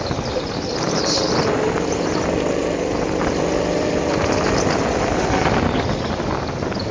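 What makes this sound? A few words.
go-kart engine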